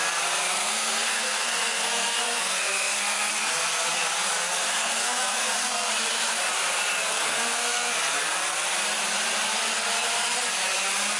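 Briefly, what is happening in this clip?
Several quarter-scale gas RC race cars' small two-stroke engines buzzing continuously around the track, their overlapping pitches rising and falling as they accelerate and lift off.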